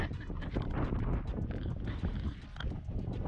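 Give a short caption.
Wind buffeting the camera microphone, a steady low rumble.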